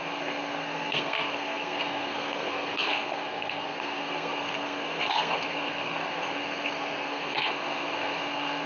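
Steel ladle working thick curd curry in a steel bowl: a few short, soft liquid splashes and light clinks of the ladle on the metal, spaced a couple of seconds apart, over a steady low hum.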